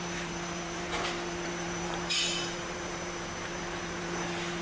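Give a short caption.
Sharp metallic clicks of a hand tool working the edge of a COLORBOND steel fascia sheet.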